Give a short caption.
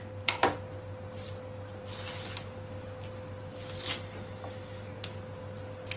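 Scattered light clicks and knocks of a boning knife and hands on a plastic cutting board, with a few short rasping, tearing sounds as the inside skin and gristle are worked off a lamb flank. A steady low hum runs underneath.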